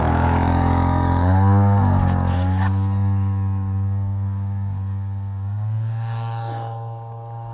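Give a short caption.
A 45cc Husqvarna chainsaw engine in a large RC model plane, running at steady high throttle.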